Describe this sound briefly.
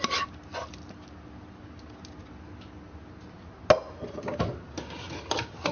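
A spoon scraping and knocking against a non-stick frying pan and cooking pot while masala is spooned onto layered biryani rice.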